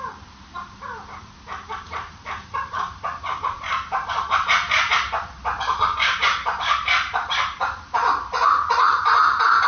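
Chukar partridge calling: a string of short clucking notes that starts faint and slow and builds steadily in speed and loudness. From about seven and a half seconds in it becomes a rapid, loud run of calls.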